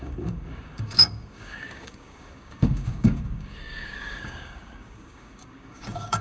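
Brake master cylinder being worked off the power brake booster by hand, a step in checking the booster pushrod's clearance. Small metal clicks and scrapes, with two louder clunks about two and a half seconds in and another sharp knock near the end.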